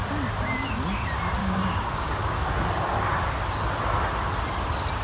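Steady outdoor background noise with a low rumble, and a few faint bird chirps between a half and one and a half seconds in.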